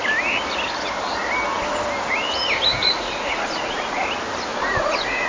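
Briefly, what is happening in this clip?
Several birds calling and singing faintly: scattered chirps and warbled phrases over a soft hiss.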